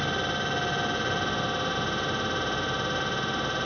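Electric potter's wheel spinning at a steady speed: a constant motor whine made of several fixed high tones.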